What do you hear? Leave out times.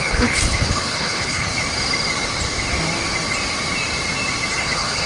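Steady insect chorus of several continuous high tones.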